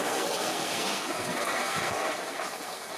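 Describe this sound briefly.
Water splashing and sloshing as an African elephant works its trunk through the shallow river water and plants, in two swells.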